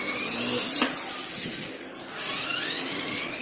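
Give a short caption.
Corded electric hand drill boring into a plywood board in two runs.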